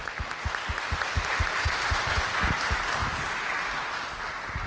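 A large audience applauding, many hands clapping together, the applause tapering off near the end.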